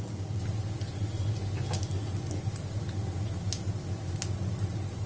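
Panch phoron seeds and bay leaves sizzling in a shallow pool of hot oil in a kadhai, with a few sharp pops from the spices, over a steady low hum.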